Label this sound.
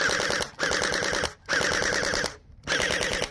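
gel blaster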